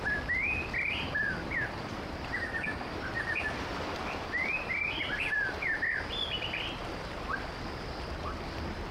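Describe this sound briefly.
Small birds chirping: many short, quick chirps in irregular runs over a steady faint hiss.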